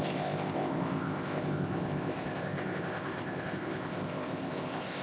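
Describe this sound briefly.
A pack of Outlaw Tuner compact race cars running at speed on a dirt oval, several engines at once rising and falling in pitch as the drivers lift and accelerate through the turns.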